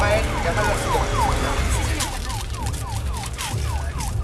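Ambulance siren sounding in quick repeated falling sweeps, about three to four a second, heard from inside the moving ambulance over the low rumble of its engine and road.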